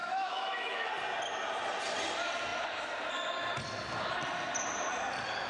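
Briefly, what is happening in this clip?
Players shouting to each other across a reverberant sports hall during futsal play, with the ball being kicked and bouncing on the hard indoor court.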